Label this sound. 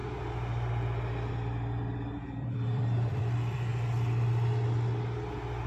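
excavator engine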